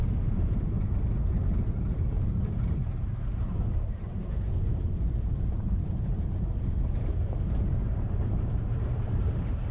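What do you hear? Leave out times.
Open-sided safari canter truck driving along a rough, stony dirt track.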